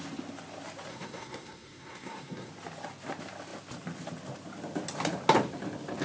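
Guinea pig scrabbling and climbing at the wire bars of its cage, trying to get out: scattered clicks and rattles of the metal bars, the loudest a little after halfway, with soft low guinea pig vocal sounds in between.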